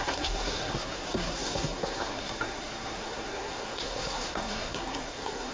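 Small screwdriver tip prying at a press-fit SFF-8643 SAS connector on a circuit board: faint scraping and scattered small clicks, busiest in the first couple of seconds, then a few single clicks.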